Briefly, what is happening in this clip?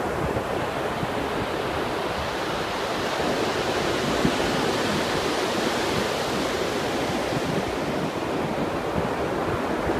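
Ocean surf breaking on a sandy beach, the wash swelling and ebbing in two long surges.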